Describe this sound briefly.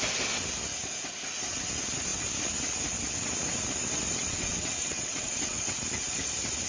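Diesel-powered band sawmill running, its blade cutting lengthwise through a wooden log with a steady high hiss over the low hum of the engine.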